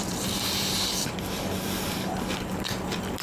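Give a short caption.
Close-up chewing and biting of a fried chicken croquette with a crunchy crust.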